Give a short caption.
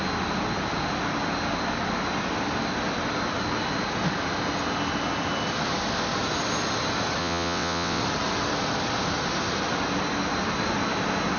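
Three-layer blown film extrusion line running at production speed: a steady machine hum with several held tones over a constant rush of air.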